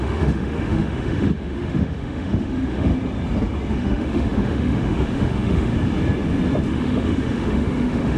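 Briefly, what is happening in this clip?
A long rake of Trenitalia passenger coaches rolling past: a steady noise of steel wheels running on the rails, with clacking over the rail joints.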